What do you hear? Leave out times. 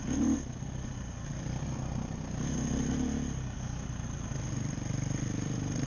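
Dirt bike engine running on a trail ride, its revs rising and falling as the throttle is worked.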